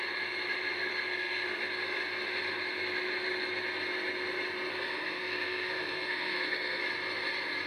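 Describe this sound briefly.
Gauge 0 model Köf shunting locomotive running with a tank wagon: a steady mechanical whir from its motor and gearing with the rolling of wheels on rail, growing slowly louder as it comes closer.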